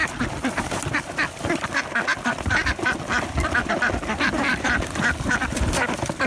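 A flock of ducks quacking in quick, short calls, several a second, as they crowd together and feed.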